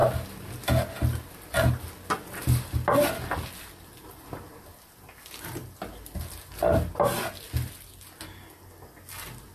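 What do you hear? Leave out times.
Kitchen knife chopping kimchi on a wooden cutting board.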